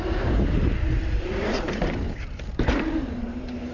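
Wind rushing over an action camera's microphone and mountain bike tyres rolling while riding, with a couple of sharp knocks from the bike about halfway through and again nearer the end.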